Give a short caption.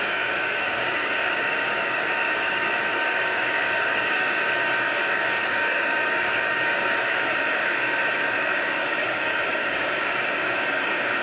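Handheld craft heat gun running steadily, its fan blowing with a high, even whine, as it melts wax into the paper.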